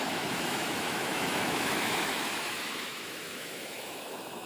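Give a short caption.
Small sea waves breaking and washing up a sandy beach: a steady hiss of surf that rises and falls in three long swells.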